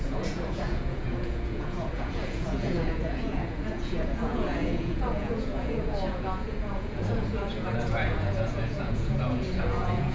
Zhongshan N. Rd., Taipei City - In the coffee shop
In the coffee shop, Binaural recordings, Zoom H4n+ Soundman OKM II
Zhongshan District, Taipei City, Taiwan